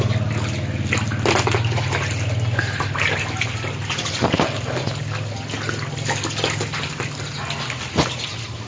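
Water trickling and splashing in a shallow tank crowded with frogs, over a steady low hum that stops near the end. A few short sharp splashes stand out, the loudest nearly halfway through.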